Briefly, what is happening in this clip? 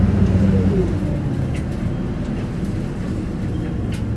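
Isuzu Erga city bus's diesel engine heard from inside the cabin: running steadily at low revs.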